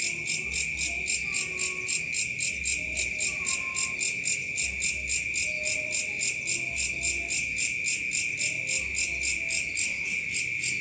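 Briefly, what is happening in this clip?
A night chorus of crickets and other insects.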